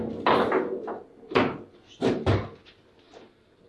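Table football in play: a series of sharp, separate knocks as the ball is struck by the figures on the rods and hits the table, about six in the first two and a half seconds, then a short lull.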